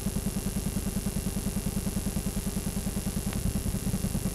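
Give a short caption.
Steady low electrical buzz with a faint hiss and a thin high whine: the noise of a blank stretch of videotape playing back static.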